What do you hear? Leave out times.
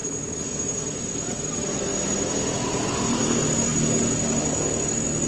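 Insects droning with one unbroken high-pitched tone.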